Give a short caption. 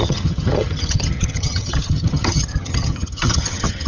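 A baitcasting reel casting and retrieving a buzzbait.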